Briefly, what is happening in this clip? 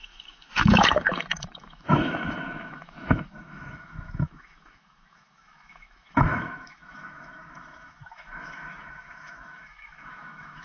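Water movement and bubbling picked up underwater through a camera housing.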